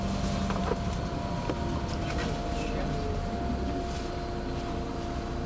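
Inside a moving LiAZ-5292.65 city bus: steady rumble of the engine and running gear with a thin steady whine, and a few light knocks and rattles from the body.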